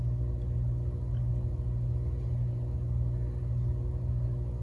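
A steady low hum, as of a motor or electrical appliance running, with nothing else.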